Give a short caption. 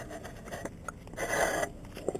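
German Shepherd puppy gnawing and licking a frozen ice block with a rubber ball set in it.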